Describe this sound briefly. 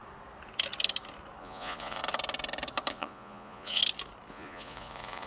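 Clicks and scrapes of a strap-type oil filter wrench and ratchet handle being worked onto a spin-on oil filter.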